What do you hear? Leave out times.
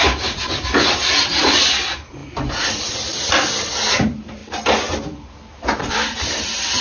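Broad steel drywall knife scraping and smoothing topping compound across a plasterboard ceiling, in a run of strokes with short pauses between them.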